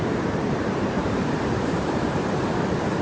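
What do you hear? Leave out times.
Ocean surf breaking on a sandy beach: a steady, even wash of wave noise, with faint voices in the distance.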